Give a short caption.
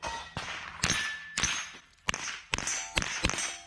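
A rapid string of rifle shots from an AR-style rifle, with steel targets ringing after the hits.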